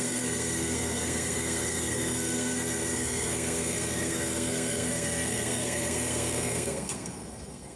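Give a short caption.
Emerson Quiet Kool DE44F-A dehumidifier switched on with a click at its control knob; its compressor and fan start and run with a steady hum.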